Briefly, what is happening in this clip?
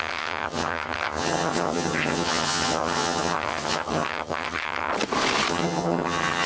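Loud, uneven wind rushing over the camera microphone during a downhill ride on a snow slope, dropping off briefly a couple of times.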